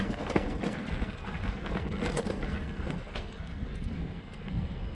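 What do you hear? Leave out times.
Wind buffeting the microphone with a steady low rumble, over the crunch and clatter of mountain-bike tyres rolling down a rocky dirt track, with frequent small knocks as the bike jolts over stones.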